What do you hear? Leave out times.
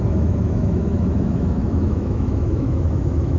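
Boeing 737-900ER cabin noise in cruise: a steady low rumble of engines and airflow.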